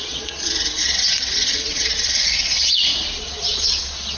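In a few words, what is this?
bird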